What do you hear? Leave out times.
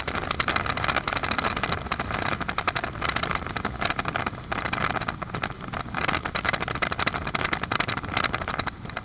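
Powerboat running fast over open water: a continuous noisy rush of engine, wake and spray, with wind buffeting the microphone in quick irregular gusts.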